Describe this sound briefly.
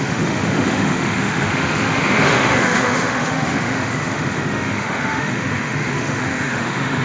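Cocotaxi's small motor running, heard from inside its open cab.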